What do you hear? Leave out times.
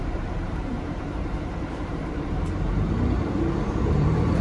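City bus heard from inside the cabin while under way, with a steady engine and road rumble.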